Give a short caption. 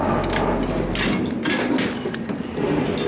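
Rusty scrap iron being pulled out of a loaded cargo bed and tossed aside by hand: irregular clanks, knocks and scrapes of metal pieces against each other.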